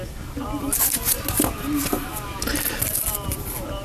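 Hard plastic card holders being handled, with a few sharp clicks and clacks about a second in and again around three seconds as cased cards are picked up and set down, over a faint rustle.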